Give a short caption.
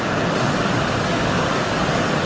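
Steady, even hiss of falling rain, heard from inside a car.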